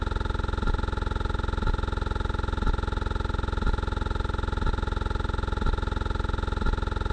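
A loud, steady buzz with a rapid, even pulse and a few fixed tones, unchanging throughout.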